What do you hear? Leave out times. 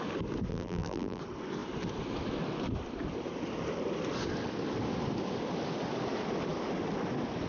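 River rapids rushing and splashing around a small inflatable raft, a steady whitewater rush with occasional thumps and wind on the microphone.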